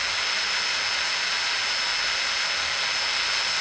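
Electric drill starting abruptly and running steadily at full speed, spinning an engine valve clamped by its stem in the chuck to check whether the valve is bent; a steady high whine rides over the motor's hiss.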